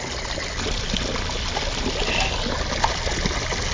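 Bass boat's bilge pump discharge spouting from the hull and splashing steadily into shallow water, the pump emptying a boat that flooded with its drain plug left out.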